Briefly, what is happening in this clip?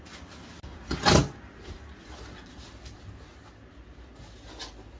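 Household handling sounds: small scattered knocks and clicks.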